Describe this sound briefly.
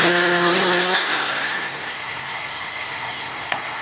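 Small two-stroke chainsaw revved in about five rising-and-falling bursts.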